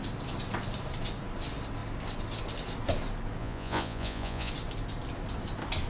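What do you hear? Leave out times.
Claws of a miniature bull terrier tapping on a hard floor as the dog walks about, a rapid, irregular run of light clicks.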